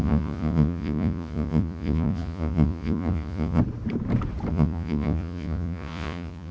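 A fishing kayak knocking lightly and evenly, about two knocks a second, over a low wind rumble on the microphone.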